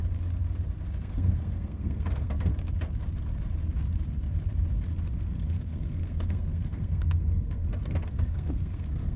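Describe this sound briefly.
Heavy rain hitting a car's roof and windshield, heard from inside the cabin as a dense patter of drops over the steady low rumble of the car driving on a wet road.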